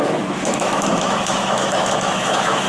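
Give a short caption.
Steel-wheeled transfer carts carrying the whaleship Charles W. Morgan rolling slowly along shipyard rails: irregular clicks, knocks and creaks over a steady low hum.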